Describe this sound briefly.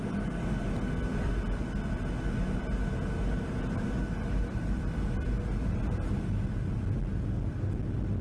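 Boeing 737-700's CFM56-7 turbofan engines at takeoff power, heard from inside the cabin over the wing.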